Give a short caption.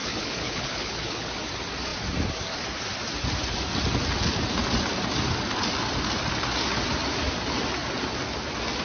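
Istobal M'NEX 22 rollover car wash running its tall rotating side brushes over a car's front and sides: a steady rushing wash noise with irregular low thuds.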